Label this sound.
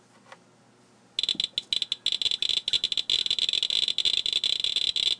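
Geiger counter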